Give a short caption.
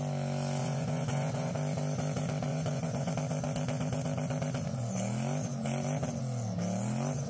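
Vehicle engine held at high revs for a burnout.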